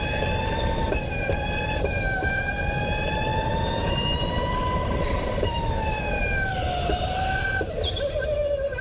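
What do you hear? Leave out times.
Electric go-kart's motor whining.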